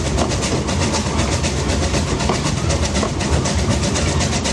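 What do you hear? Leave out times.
Narrow-gauge steam train running, heard from on board.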